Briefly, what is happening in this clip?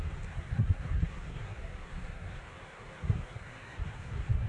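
Air buffeting a close microphone: an uneven, gusty low rumble over a steady hiss, swelling and dropping several times.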